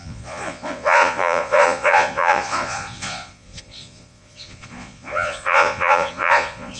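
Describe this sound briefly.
A dog barking in three quick bouts.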